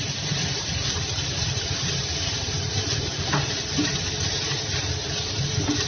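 Diced boiled raw banana, onion and chillies sizzling gently in a nonstick frying pan while stirred with a wooden spatula, with a few light taps and scrapes of the spatula.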